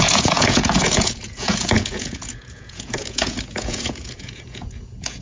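Tangled beaded costume-jewelry strands and chains rattling and clinking against each other as they are pulled apart and lifted from a heap of jewelry. A dense rattle for about two seconds, then scattered small clicks.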